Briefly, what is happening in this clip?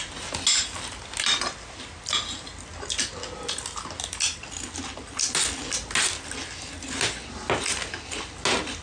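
Spoons clinking and scraping against plates and bowls while eating: irregular sharp clicks throughout, with a few louder knocks.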